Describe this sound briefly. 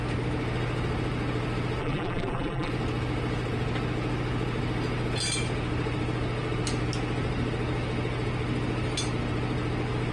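A handful of light metallic clicks and clinks as small valve parts are handled and set into the bores of an aluminum 4L60E transmission valve body.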